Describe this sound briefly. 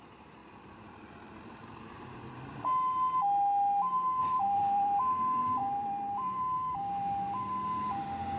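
Mercedes-Benz Atego fire engine pulling away, its diesel engine building.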